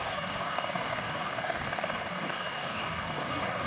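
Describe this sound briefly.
Airbus H225M Caracal military helicopter hovering low, its twin Turboméca Makila turboshafts and main rotor running steadily. The rotor beats rapidly under a steady high turbine whine.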